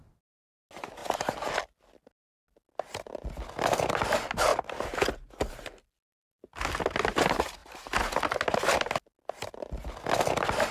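Rustling, crunching and plastic clicking as a canister vacuum cleaner and its ribbed plastic hose are handled on dry grass, in four separate bursts that stop dead between them.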